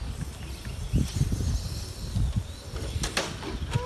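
Outdoor ambience: a low rumble with faint bird chirps, and two sharp clicks a little past three seconds in.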